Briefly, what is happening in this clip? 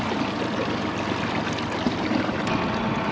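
A motorboat under way: a steady engine drone with water rushing past the hull.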